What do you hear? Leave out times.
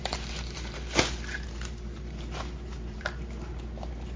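Hands handling Blu-ray box set packaging: crinkling and rustling with a few light knocks.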